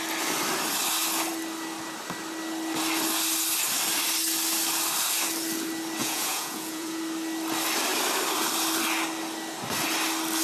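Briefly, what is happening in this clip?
GutterVac gutter vacuum sucking pine needles and debris out of a roof gutter through its pole hose nozzle: a steady rush of suction with a humming tone. The sound swells and dips as material is drawn in.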